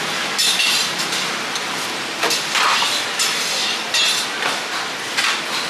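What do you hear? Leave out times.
Cleaver chopping through a crisp pan-fried scallion pancake onto a wooden board.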